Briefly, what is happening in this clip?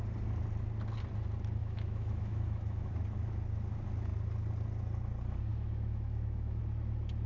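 Cessna 172 Skyhawk's piston engine idling, heard inside the cabin as a steady low drone.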